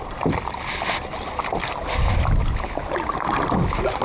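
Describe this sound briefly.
Water lapping against a kayak's hull as it drifts, with a few light knocks and clicks from the boat and gear.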